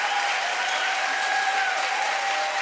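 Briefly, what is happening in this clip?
Large audience applauding, with cheering voices held over the clapping.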